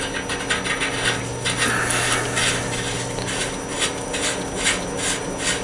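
Small scrapes and ticks, a few a second, as a vintage Schwinn bicycle headset's top nut is threaded by hand onto the greased fork threads, metal and gloved fingers rubbing on the threads.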